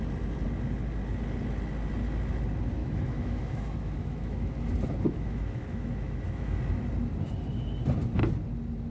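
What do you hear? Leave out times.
Engine and road noise of a moving road vehicle: a steady low drone, with a faint high whine that comes and goes and a few brief knocks.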